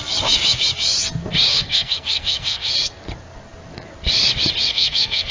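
Rapidly pulsing, high-pitched animal calls in two bouts of about three seconds each, with a short break in between.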